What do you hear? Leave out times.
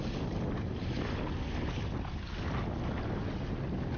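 Wind buffeting the microphone over steady water splash and rush as the kayak moves through choppy water.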